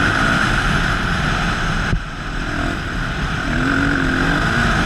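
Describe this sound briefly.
Dirt bike engine running while riding over sand, its pitch rising and falling with the throttle, under steady wind rush on a helmet-mounted microphone.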